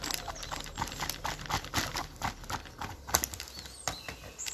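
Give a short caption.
A metal spoon clicking and scraping rapidly against a ceramic plate as crumbly cookie dough is mixed.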